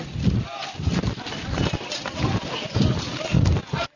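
Footsteps crunching and knocking over rubble and broken concrete, about a step every half second, with voices in the background. The sound cuts off suddenly at the end.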